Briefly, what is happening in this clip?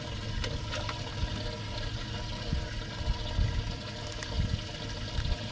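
Water rushing and splashing from a bass boat's livewell pump, with a faint steady motor whine.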